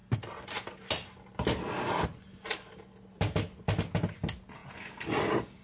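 Heavy steel transmission parts, the 4L80e forward clutch drum among them, being handled and set down on a workbench: a string of irregular clanks and knocks, with a short scraping rub about one and a half seconds in and a louder knock near the end.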